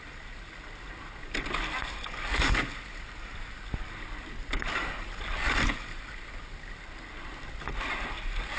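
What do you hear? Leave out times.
Double scull being rowed at a steady, low stroke rate.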